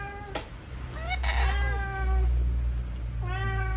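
Domestic cat meowing three times in drawn-out calls, the middle one the longest, over a low rumble.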